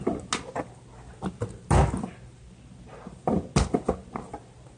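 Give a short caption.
A partly filled plastic water bottle being flipped and landing on a ceramic tile floor again and again.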